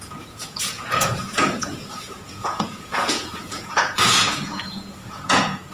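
Repeated short scraping strokes of a hand applicator rubbed over a vinyl sticker letter, pressing it onto the sign's reflective sheeting. One stroke a little past the middle is sharper and louder than the rest.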